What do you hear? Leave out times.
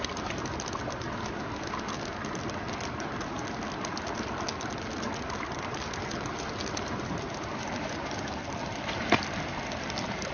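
Steady rushing of water in a small muddy stream, with a few sharp clicks.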